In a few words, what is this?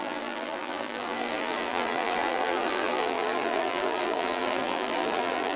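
helicopter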